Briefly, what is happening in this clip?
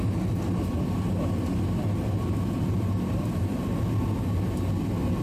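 Airliner cabin noise on the landing approach: a steady low rumble of engines and airflow heard from a window seat, with a faint steady whine above it.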